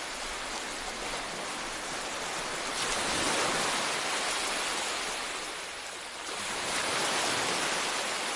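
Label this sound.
nature ambience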